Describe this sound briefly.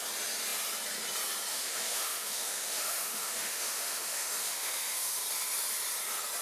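Steady hiss of compressed air blowing through a Scorpion Whip Spinner air-whip nozzle as it spins inside a heating duct.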